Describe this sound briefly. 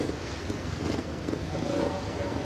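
Speedway motorcycles, 500 cc single-cylinder methanol-burning engines, running at a race meeting, with people's voices mixed in over the engine noise.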